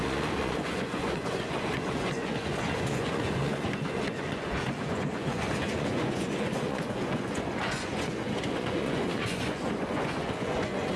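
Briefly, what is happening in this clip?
Norfolk and Western 611, a 4-8-4 steam locomotive, and its train of passenger coaches rolling past at close range, wheels clacking steadily over the rail joints.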